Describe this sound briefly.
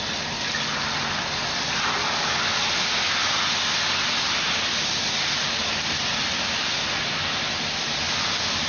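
Squid teeth deep-frying in a wok of hot oil.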